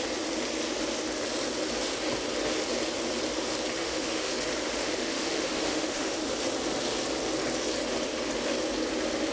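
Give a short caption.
Pork mince and diced tomatoes sizzling in a frying pan: a steady, even crackling hiss.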